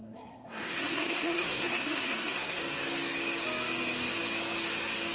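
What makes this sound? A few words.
leaf blower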